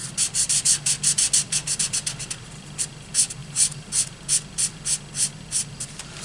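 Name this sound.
marker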